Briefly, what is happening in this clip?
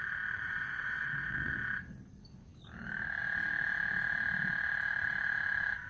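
Frogs calling in a chorus.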